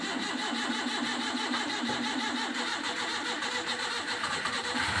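A multicab mini truck's starter motor cranking the gasoline engine with the fuel turned off, steady for about five seconds without the engine catching, then cut off suddenly.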